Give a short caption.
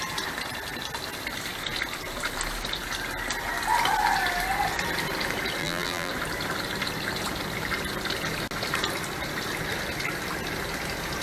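Water running steadily and splashing into a small concrete koi tank from its inflow pipe.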